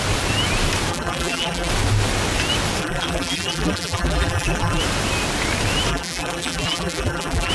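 A small bird calling, a short high rising chirp repeated about once a second, over a faint low outdoor rumble with a few light clicks.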